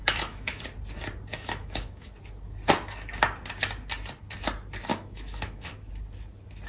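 A deck of tarot cards being shuffled by hand: an irregular run of light card clicks and flicks, a few a second.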